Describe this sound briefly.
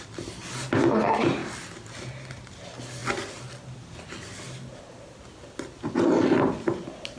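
Light clicking and rubbing of Kinetic Rock grains being picked off a table and dropped into a small container.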